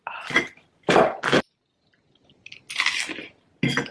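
Crisp toast crunching as it is cut into and eaten, in several short crunches with pauses between, the loudest a pair about a second in.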